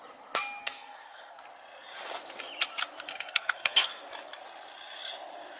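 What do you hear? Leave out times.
Outdoor woodland ambience.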